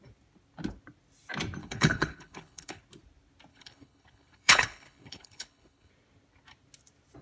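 Metal clicks and clinks from the lathe's change gears and their fittings being handled by hand, with one louder sharp clack about four and a half seconds in.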